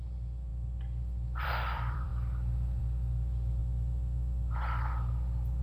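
Two slow, deliberate breaths, one about one and a half seconds in and one about five seconds in, part of a guided set of three purposeful breaths, over a steady low hum.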